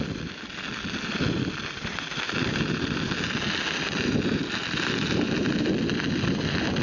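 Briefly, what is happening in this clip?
Wind buffeting the camera's microphone while cycling, a low rushing rumble that swells and fades.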